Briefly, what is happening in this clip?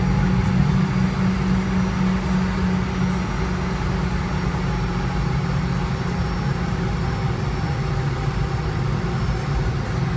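Steady cabin drone of a Boeing 717 taxiing with its Rolls-Royce BR715 engines at idle: an even low hum with a few faint steady tones above it.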